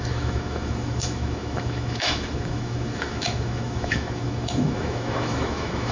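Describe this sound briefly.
A baby sucking and gnawing on a whole lime.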